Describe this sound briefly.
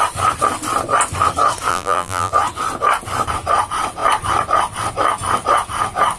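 Stone roller (nora) rubbed back and forth over a flat grinding stone (shil), grinding whole coriander and cumin seeds to a fine wet paste.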